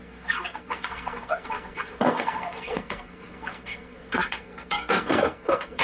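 Kitchenware being handled: a run of irregular clinks and knocks, with the sharpest clatter about two seconds in and another near the end.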